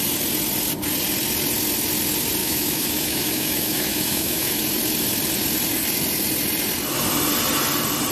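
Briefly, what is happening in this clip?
Sandblasting cabinet's blast nozzle spraying abrasive on compressed air against a rusty iron pickaxe head, a loud steady hiss that strips the rust to bare metal. The tone changes abruptly a few times.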